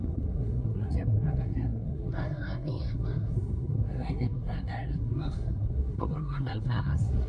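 Steady low road and engine rumble inside the cabin of a moving Maruti Suzuki Celerio, with voices talking over it.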